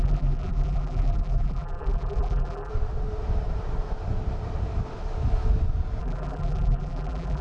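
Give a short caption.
Boeing KC-135R Stratotankers' CFM56 (F108) turbofan engines at taxi power: a steady jet whine over a low rumble.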